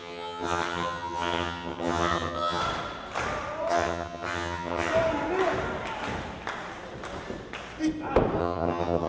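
Repeated thuds of wrestlers' boots and bodies on the ring canvas as they circle and lock up, heaviest about eight seconds in, under indistinct voices.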